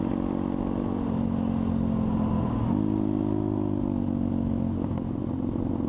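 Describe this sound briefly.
Pit bike's single-cylinder four-stroke engine running under way as it is ridden.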